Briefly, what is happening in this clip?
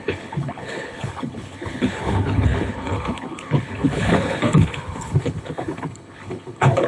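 Water splashing and a string of knocks and thumps on a small wooden boat as a stingray is hauled out of the water by its tail and brought aboard.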